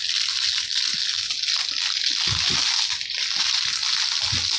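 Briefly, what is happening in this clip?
Steady crinkling and rustling as several puppies chew and tug at a plush shark toy on a blanket, with many small clicks and scuffs throughout.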